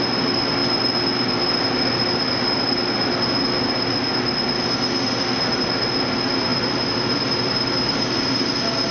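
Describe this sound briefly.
Metal lathe running through a facing cut, a loud steady machine noise with a constant high whine and a low hum underneath.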